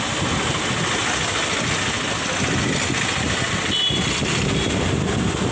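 An electric fan blowing close to the microphone: a steady rushing noise with an uneven low rumble of air buffeting the mic.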